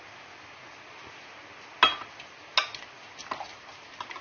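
A dish clinking against the rim of a glass blender jar as cubed mango is tipped and scraped into it: one sharp clink about halfway through, then a run of lighter clinks and taps.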